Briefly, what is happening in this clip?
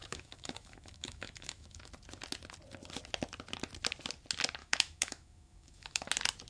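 Plastic Swedish Fish candy bag crinkled and squeezed between the fingers close to the microphone: a dense run of irregular sharp crackles.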